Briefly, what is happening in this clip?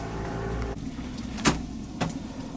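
Wood fire burning under a bread griddle and in a small stove: a steady low rumble with a few sharp crackling pops from the wood.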